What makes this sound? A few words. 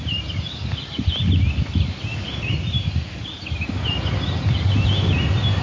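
birds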